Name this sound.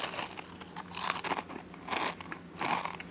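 crunching snack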